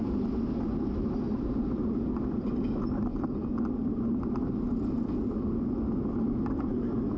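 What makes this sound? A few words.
wind noise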